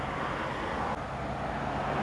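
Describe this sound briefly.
Road traffic noise.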